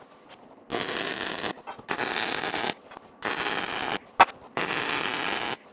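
MIG welder arc crackling on steel in four bursts of about a second each, separated by short pauses, as weld passes are laid on angle-iron and plate test pieces. A single sharp click falls between the third and fourth bursts.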